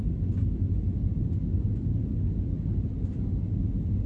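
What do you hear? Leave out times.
Steady loud rumble inside a jet airliner's cabin during the climb after takeoff: engine and airflow noise, with faint light rattles.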